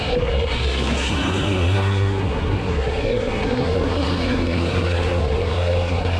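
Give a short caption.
Onboard sound of a go-kart driven at speed: a steady low rumble with a motor whine that dips and rises in pitch as the kart's speed changes through the corners.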